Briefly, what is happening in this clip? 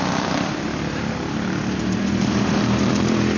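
Small race-car engines running on a track, cars passing with the engine sound swelling and fading.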